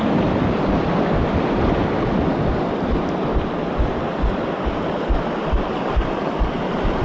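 Fast river water rushing over the rocks of shallow rapids, a steady wash heard close to the surface, with scattered low thumps from water or wind buffeting the microphone.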